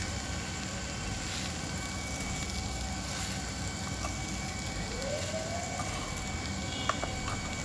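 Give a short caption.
Steady background hiss with a few faint clicks and scrapes from a spoon stirring boiled potato pieces in a small clay pot over a wood fire.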